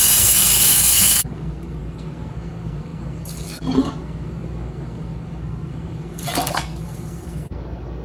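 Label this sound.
water tap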